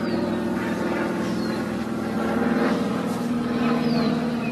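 Steady engine drone, low and even, growing a little stronger about halfway through, with a few short falling bird chirps over it.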